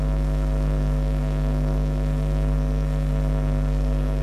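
Steady low electrical mains hum with its evenly spaced overtones, unchanging throughout.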